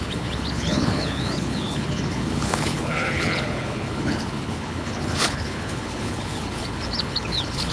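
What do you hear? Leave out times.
Sheep bleating against outdoor background sound, with high short chirping calls scattered throughout and three sharp clicks.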